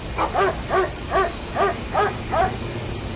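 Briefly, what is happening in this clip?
Crickets chirring steadily.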